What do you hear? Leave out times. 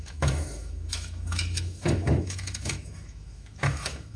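Scattered light plastic clicks and knocks as a refrigerator's fan motor housing is handled and its wires are fitted, over a faint low rumble.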